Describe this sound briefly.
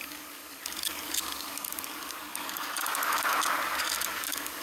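Irregular clicking and rattling from the bicycle and its handlebar camera mount jolting over the road surface, over a steady hum of tyre and road noise.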